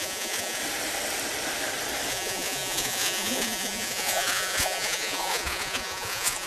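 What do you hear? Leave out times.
Boiled white peas and their liquid hitting hot oil and fried masala in a pan, sizzling and hissing steadily.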